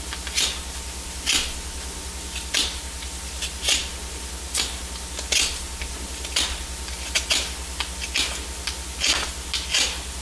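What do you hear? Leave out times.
A small hand knife cutting and paring a strip of cane for a clarinet reed.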